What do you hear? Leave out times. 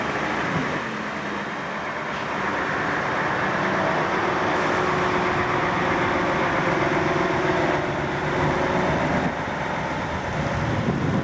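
Heavy vehicles in a slow convoy driving past, engines running steadily.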